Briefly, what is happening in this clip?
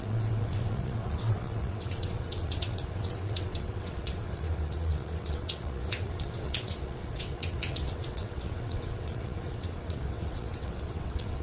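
Rain falling.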